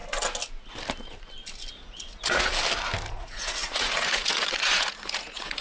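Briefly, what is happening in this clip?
Baking paper and aluminium foil crinkling and rustling as a roast is unwrapped, with irregular clicks, taps and scrapes from a knife working on a wooden cutting board.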